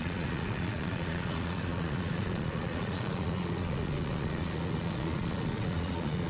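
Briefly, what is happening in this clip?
A-10C Thunderbolt II's twin TF34 turbofan engines running at taxi power as the jet rolls past, a loud, steady jet noise.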